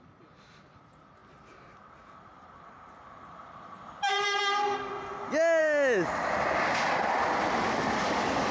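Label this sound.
train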